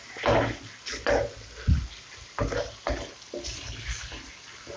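A spatula scraping and clacking against a nonstick wok as curry-coated chicken pieces are stirred and turned: a run of irregular knocks and scrapes, the loudest two in the first second and a half.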